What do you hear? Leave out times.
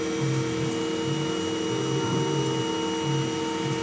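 Small CNC mill cutting a white plastic ball with an end mill: steady motor whine, with lower motor tones that switch pitch back and forth in a repeating pattern as the machine moves the tool around the ball.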